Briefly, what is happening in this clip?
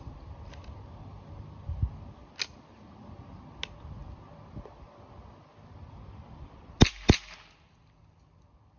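Marlin Model 60 semi-automatic .22 rifle firing .22 Long Rifle rounds.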